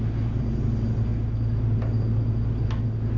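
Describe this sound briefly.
Oxy-acetylene cutting torch hissing as it cuts through old steel, with stretches of louder hiss several times.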